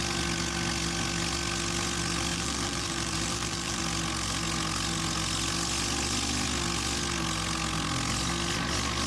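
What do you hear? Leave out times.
Small boat's engine running steadily, heard from on board.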